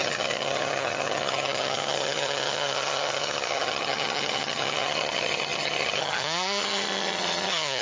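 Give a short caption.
Husqvarna two-stroke chainsaw idling.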